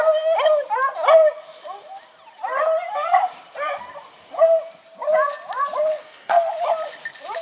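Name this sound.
dog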